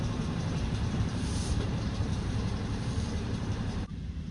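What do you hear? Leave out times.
Steady low mechanical rumble with a low hum.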